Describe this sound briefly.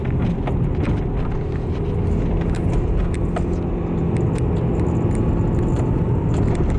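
Car engine and tyre rumble heard inside the cabin while driving over rough, cracked and patched pavement. Scattered clicks and rattles come through the steady noise.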